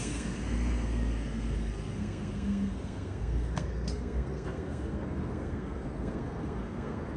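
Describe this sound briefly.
City street traffic: a steady rumble of passing cars and buses.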